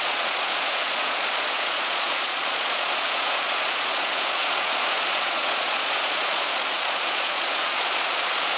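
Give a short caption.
Multi-step waterfall pouring down rock ledges into its plunge pool: a steady, unbroken rush of falling water.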